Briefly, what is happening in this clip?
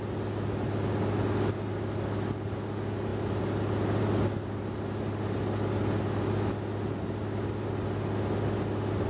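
Wooden river tour boat's engine running steadily at cruising speed, a noisy, even drone with a hiss of wind and water over it.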